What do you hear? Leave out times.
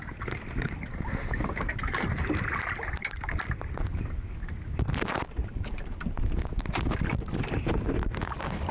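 Water sloshing and slapping against a small wooden outrigger canoe, with wind on the microphone and irregular sharp knocks and clicks from the boat.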